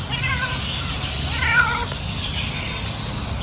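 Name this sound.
cat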